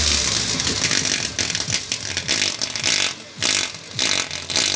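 F&D A521X subwoofer playing deep bass beats, each note falling in pitch. Air puffing out of its bass port makes a plastic bag held over the port flutter and crackle.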